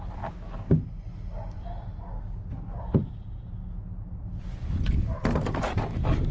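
Plastic blister-packed hitch lock being handled on a truck tailgate, with a couple of short sharp knocks about a second and three seconds in. From about five seconds in, wind buffets the microphone loudly.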